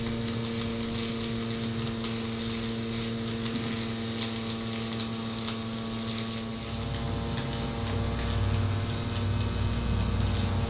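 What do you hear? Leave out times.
Miniature alcohol-fired vertical toy steam engine running: a steady fast buzz with hissing steam and fine rapid ticking.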